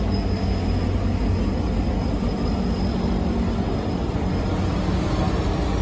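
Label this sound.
diesel locomotive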